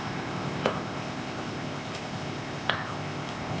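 Steady background hum with two light clicks, about one and three seconds in, as a plastic tail light housing is handled and pushed into a motorcycle's tail section.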